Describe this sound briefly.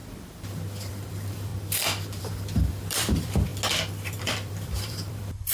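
A handmade paper-cup cat toy on a stick rustling and tapping as it is waved about, in a string of short, sharp sounds, over a faint low hum.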